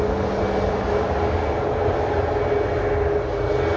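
Boeing 737 MAX 8's CFM LEAP-1B turbofan engines running at low power as the airliner taxis: a steady rumble with a held hum over it.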